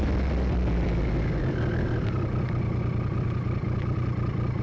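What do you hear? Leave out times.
Triumph Trophy motorcycle engine running on the road.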